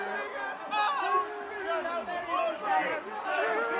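Many people talking and shouting excitedly over one another, an arena crowd's chatter with several voices overlapping and no clear words.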